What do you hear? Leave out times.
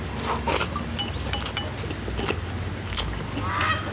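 Close-up eating sounds of a person chewing pork belly, rice and stir-fried water spinach.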